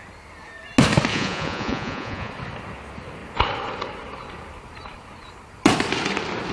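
Aerial firework shells bursting overhead: three sharp bangs, about half a second in, midway and near the end. The first and last are the loudest, each trailing off in a long fading tail.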